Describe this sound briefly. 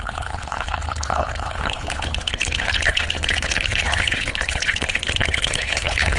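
A steady stream of clear liquor pouring from a bottle into a plastic cup, splashing and fizzing as the cup fills and foams, running continuously.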